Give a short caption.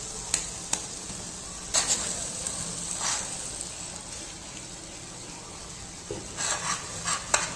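Tomato-onion masala sizzling steadily in a non-stick kadhai while a steel spoon scrapes and clinks against the pan, with short clattering knocks now and then.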